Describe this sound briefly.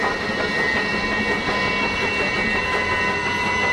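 Train running along the track.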